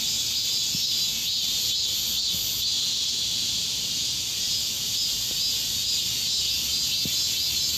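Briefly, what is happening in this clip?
A loud chorus of cicadas buzzing, a steady high-pitched drone with a fine pulsing texture.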